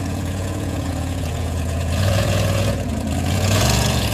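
Engine of a lifted 1940s Chevrolet mega truck on big mud tires running steadily as it drives past, revving up twice, about two seconds in and again near the end.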